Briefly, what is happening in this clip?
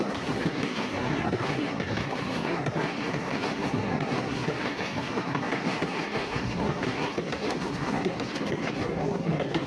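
A diesel-hauled passenger train passing close by.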